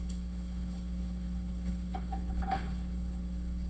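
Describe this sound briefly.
Steady low electrical hum in the room's audio feed, with three short clicks or knocks from around the table.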